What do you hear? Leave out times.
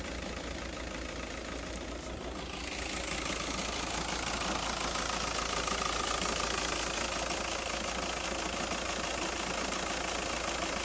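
VW Golf 5's 2.0 TDI BKD four-cylinder diesel engine idling steadily.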